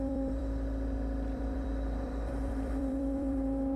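John Deere 325G compact track loader running as it drives up toward the truck bed, a steady engine hum. The hum eases off a little after the first half second and comes back strong about three seconds in.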